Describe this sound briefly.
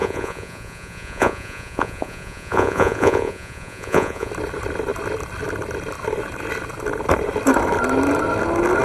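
Electric-assist bicycle moving through a concrete parking garage.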